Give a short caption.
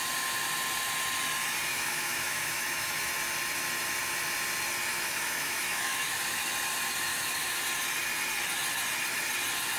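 Handheld heat gun running steadily, blowing hot air to dry a drop of ink. A constant whine from its fan motor sits over the rush of air.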